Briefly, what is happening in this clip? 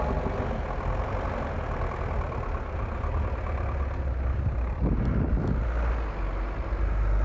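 Cab-over 4x4 army truck on oversized mud tyres pushing through deep snow, its engine running hard under load.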